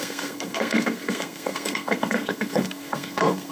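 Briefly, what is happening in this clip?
Irregular plastic clicks, knocks and scrapes of a plastic filter housing being handled and worked onto the head of a reverse osmosis unit.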